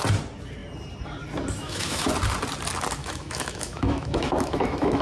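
Thin clear plastic bag crinkling as it is handled, with a sharp crackle just after the start and denser crinkling from about two seconds in. About four seconds in, a knock as a WeatherTech floor liner is lifted and shifted on the counter.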